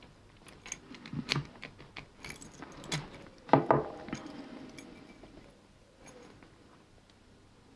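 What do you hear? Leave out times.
A small bunch of metal keys on a split key ring with a metal bottle opener jangling and clinking as they are handled and turned over.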